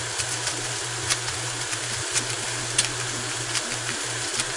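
Printed cotton fabric rustling and crinkling with scattered faint clicks as a sewn stuffed-toy shape is handled and turned right side out, over a steady low hum and hiss.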